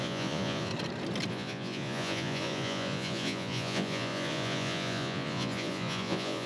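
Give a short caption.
79 Bike Falcon M electric dirt bike being ridden.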